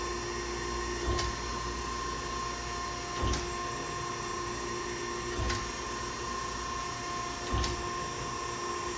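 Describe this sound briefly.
Okamoto ACC-1632DX hydraulic surface grinder running in its automatic cycle: a steady hum and whine from the grinding-wheel spindle and hydraulics.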